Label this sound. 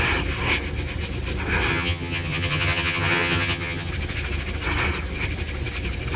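makeup brush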